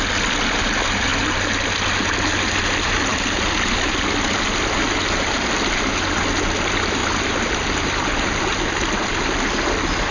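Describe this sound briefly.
Shallow creek water running over rocks and small riffles: a steady, even rush of flowing water.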